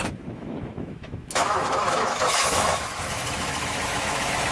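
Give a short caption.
1955 Ford Thunderbird's 292 cubic-inch Y-block V8 being started. After two short clicks.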